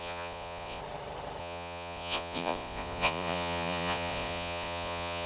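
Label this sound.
metal clicks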